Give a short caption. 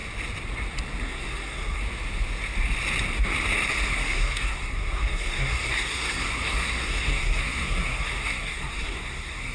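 Steady rush of wind and water on a sailing yacht under way through choppy sea, with a few brief knocks.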